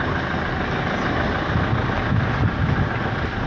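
Wind rumbling on the phone's microphone, with a few low buffeting thumps around the middle.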